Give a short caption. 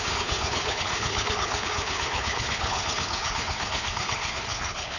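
Engine of a walk-behind power tiller running steadily under load as it pulls a cultivator through the soil.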